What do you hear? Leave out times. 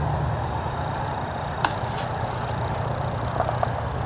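Steady low rumble of an idling truck engine under outdoor noise.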